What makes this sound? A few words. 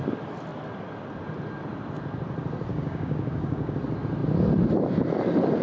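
jet engine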